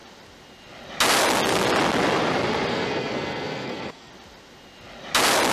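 Explosion of SpaceX Super Heavy Booster 7 at its launch mount: the unplanned ignition of a methane-oxygen gas cloud during an engine flow test. A quieter hiss is broken by a sudden loud blast about a second in, which rumbles on and cuts off abruptly. The blast is heard again, just as suddenly, near the end.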